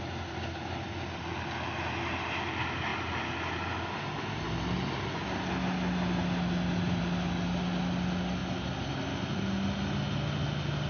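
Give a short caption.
Hira 985 Harvest King combine harvester running steadily while it unloads grain through its spout, a dense mechanical drone.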